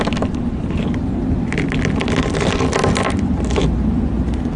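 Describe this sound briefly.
Sequin-covered slime crackling and crunching as it is pressed with a metal scoop and cut with a blade.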